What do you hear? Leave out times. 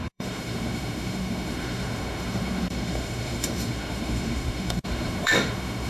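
Steady low kitchen background noise.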